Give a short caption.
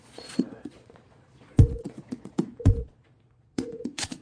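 Rustling and scattered taps of handling.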